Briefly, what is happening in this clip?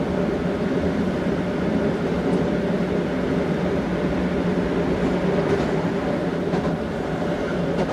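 Toei Asakusa Line 5300 series subway train running at steady speed, heard from inside the passenger car.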